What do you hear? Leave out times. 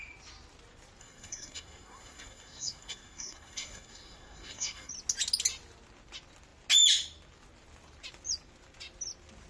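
Small caged finches, zebra finches and red avadavats, giving short high chirps scattered all through, with a handful of louder, sharper calls at irregular intervals.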